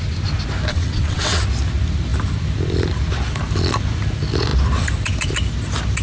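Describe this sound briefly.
English Bulldog gnawing and biting at a tree trunk's bark.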